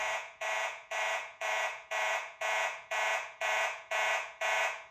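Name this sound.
fire alarm horn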